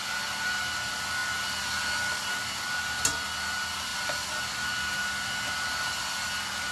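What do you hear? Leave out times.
A steady hiss with a faint high whine runs throughout.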